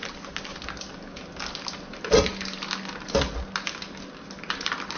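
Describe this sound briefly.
Plastic bag crinkling as it is cut open and handled, with many small crackles and a few louder knocks.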